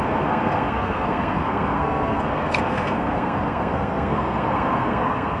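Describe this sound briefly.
Steady wind noise buffeting the microphone at an open high-rise window ledge.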